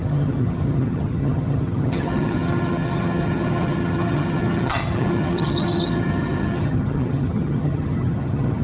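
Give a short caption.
Vacuum-forming thermoformer running, its sheet clamp-frame carriage travelling on overhead rails into the oven. A steady mechanical hum.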